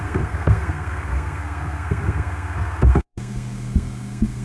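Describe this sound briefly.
Scattered soft knocks and clicks over a steady low hum.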